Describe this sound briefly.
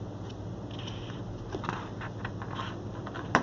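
A large sheet of heavy paper being turned by hand: rustling and crinkling.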